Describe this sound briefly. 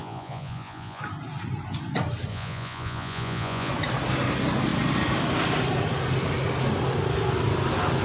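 Iron plate hot roll laminator running after being switched on.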